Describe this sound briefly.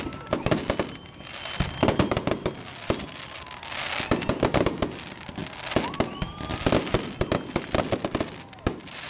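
Fireworks display.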